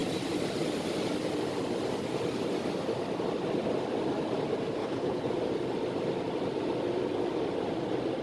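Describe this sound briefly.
Steady roar of an automatic car wash heard from inside the car: water spraying on the body and the wash machinery running.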